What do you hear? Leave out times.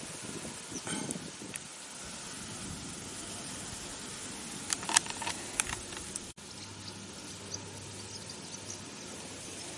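A hedgehog rustling and chewing in grass.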